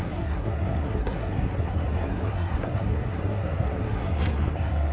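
A few faint, sharp clicks and taps of a small tool and metal parts as new seals are worked into a La Pavoni lever espresso machine's group, the loudest about four and a half seconds in, over a steady low hum.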